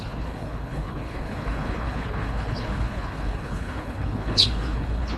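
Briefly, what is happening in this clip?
Eurasian tree sparrows giving short, high chirps a few times, scattered singly and in pairs, over a steady low outdoor rumble.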